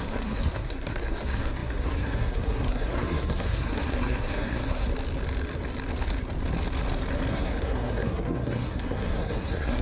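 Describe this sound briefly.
Mountain bike descending a trail: a steady rush of wind and trail noise from the tyres and bike.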